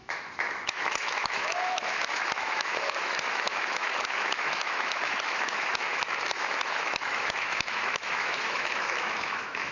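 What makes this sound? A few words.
applause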